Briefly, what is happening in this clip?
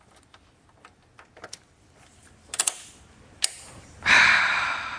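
Aluminium competition radiator being worked into its mounts in the engine bay: a few sharp clicks and knocks.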